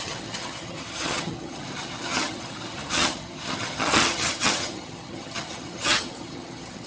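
Toilet paper crinkling and tearing in short bursts as a Siberian husky pulls it out of a cardboard roll. A steady low hum runs underneath.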